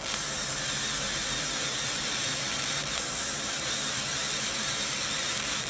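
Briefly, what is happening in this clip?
CO2 laser cutting machine running as it cuts a pattern into thin brass sheet: a steady, even hiss and mechanical whir, with a few faint clicks.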